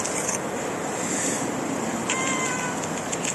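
A cat meowing twice: two short, even-pitched meows about two and a half seconds apart.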